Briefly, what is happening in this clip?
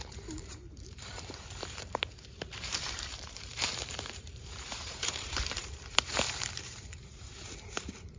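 Footsteps in boots crunching and rustling through dry fallen leaves and dead grass, in an irregular walking pace.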